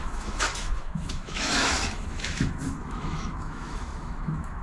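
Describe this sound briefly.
A gloved finger rubbing along a silicone-filled wall-to-floor joint, smoothing the bead of bond-breaker silicone into a curve: scattered soft scuffs and swishes over a low steady hum.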